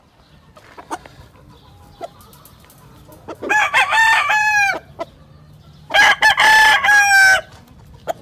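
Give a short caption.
Gamecock roosters crowing.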